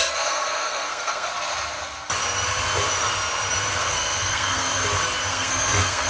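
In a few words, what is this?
hand mixer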